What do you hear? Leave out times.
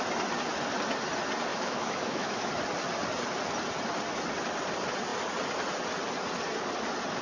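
Rice combine harvester running while cutting rice.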